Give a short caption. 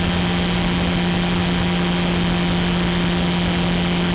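Electric motor and propeller of an RC Super Cub LP floatplane, heard from a camera on the plane in flight. It makes a loud, steady drone at an unchanging pitch, with a high whine on top and rushing air noise.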